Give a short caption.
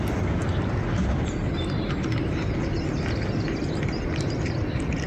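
Cats eating, heard as faint, scattered small clicks of chewing over a steady low background noise.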